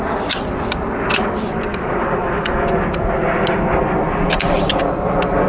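Shock-corded metal cot poles clicking and clinking as their sections are handled and slotted together: a scattering of sharp clicks, about one a second, over a faint steady rumble.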